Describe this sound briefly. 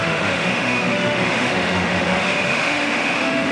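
Lockheed Martin F-35B hovering in vertical-landing mode, its F135 jet engine and shaft-driven lift fan running: a steady jet rush with a thin high whine over it.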